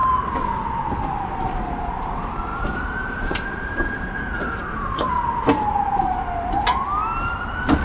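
Emergency vehicle siren wailing, its pitch sliding slowly down and then back up in two long cycles. A few sharp knocks cut in, the loudest near the end.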